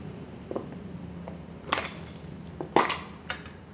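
Four sharp metallic clicks and scrapes as the lid of a small metal tin is pried open with a tool, the loudest about three seconds in.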